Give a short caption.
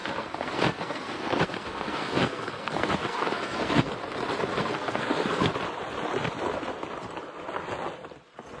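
Freezing rain pattering steadily on rain gear.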